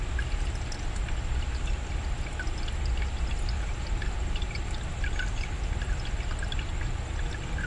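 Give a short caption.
Shallow stream running over rocks: a steady babble of flowing water, dotted with many small plinks and bubbles.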